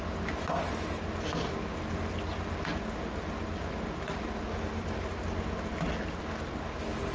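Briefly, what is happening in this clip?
Raw chicken pieces sizzling as they sauté in a stainless steel frying pan, cooking until no longer bloody or pink.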